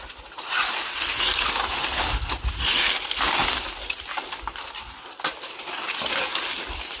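Dry brush and leaf litter rustling and crackling in repeated short bursts as a dead wooden branch is dragged out of the undergrowth, with one sharp click a little before five and a half seconds in.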